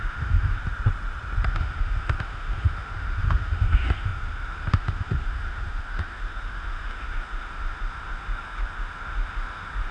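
Uneven, gusting low rumble of wind buffeting the body-worn camera's microphone, with a faint steady high hum underneath and a few light clicks scattered through.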